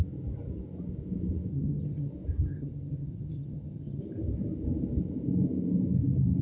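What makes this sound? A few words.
film soundtrack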